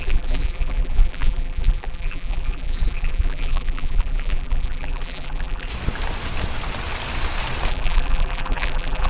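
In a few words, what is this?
rain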